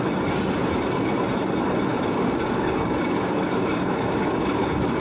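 Steady rushing background noise with a low rumble, unchanging throughout.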